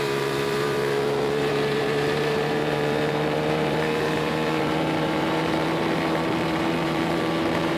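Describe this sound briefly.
Vehicle engine running steadily on a downhill road.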